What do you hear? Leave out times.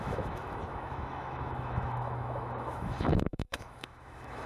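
A 9-iron striking a golf ball off an artificial-turf hitting mat.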